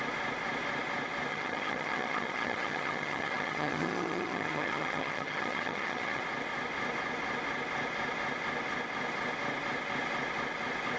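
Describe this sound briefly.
Radio-controlled Komatsu wheel loader at work: a steady mechanical drone with a high whine from its motors and hydraulics.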